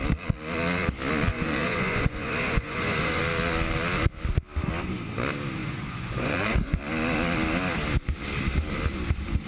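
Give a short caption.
A 250-class motocross bike's engine revving hard up and down as it is raced around a dirt track, heard from the rider's helmet, with frequent short knocks and buffets cutting across it.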